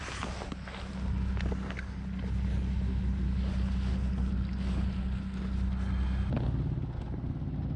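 A steady low motor hum that drops to a lower pitch about six seconds in, with some wind noise on the microphone.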